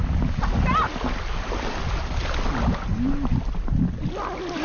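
Wind buffeting the microphone over shallow sea water, with indistinct voices heard on and off.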